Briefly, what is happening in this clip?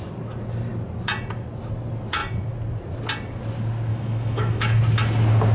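Sharp metallic clinks and clicks as a brass hose fitting is turned by hand onto the metal swivel connector of an Eley wall-mount hose reel.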